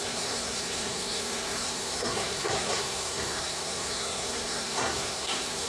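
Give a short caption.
Milking parlour machinery running with a steady hum and hiss.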